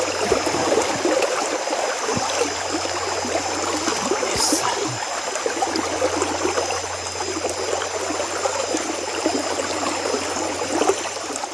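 Steady rushing and trickling of a shallow river's current, which cuts off suddenly near the end.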